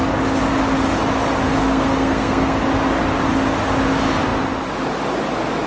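Steady rushing noise of a paint spray booth's ventilation running, with a steady hum that drops out about four and a half seconds in.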